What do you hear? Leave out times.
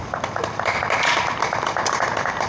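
Sparse applause from a few people clapping.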